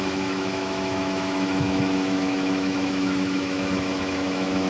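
Steady mechanical hum made of several even tones.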